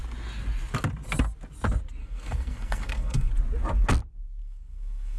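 A passenger climbing out of a car: a run of knocks, clunks and rustling from the door and seat over a low rumble, ending with the car door shutting about four seconds in.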